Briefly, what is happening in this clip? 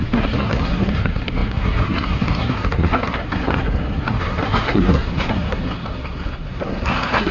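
Specialized Enduro full-suspension mountain bike being ridden downhill on a loamy dirt trail. The tyres rumble over the ground, and the chain and frame give off frequent clattering knocks over bumps. The loudness swells and dips along the way.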